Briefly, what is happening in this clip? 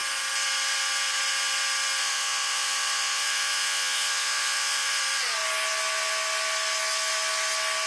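Stick (shielded metal arc) welding: the rod electrode's arc gives a steady crackling hiss as a repair plate is welded onto a skidder's grapple clamp.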